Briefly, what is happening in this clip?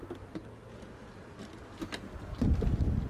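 An aluminium case being handled and its metal latches snapped open: a series of sharp clicks and clacks.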